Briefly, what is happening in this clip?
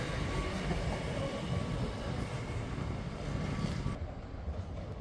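LNER Azuma train running along the line beside the platform.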